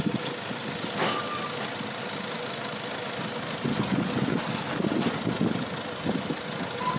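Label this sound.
forklift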